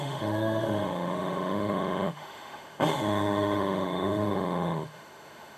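A dog growling in two long, low rumbles of about two seconds each, with a short pause between them. It is growling at the glass door, at what the owner takes to be its own reflection.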